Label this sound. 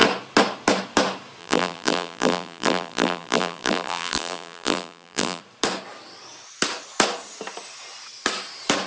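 hammer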